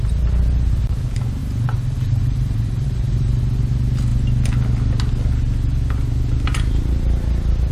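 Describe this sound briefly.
A few light metallic clicks of a wrench on the fittings as the pressure gauge is taken off and the fill plug loosened on a shallow-well jet pump, the first step in priming it, over a steady low rumble.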